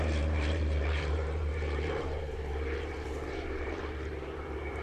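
Mudry CAP 10B aerobatic light plane's four-cylinder Lycoming piston engine and propeller droning steadily in flight, fading slowly as the plane flies away.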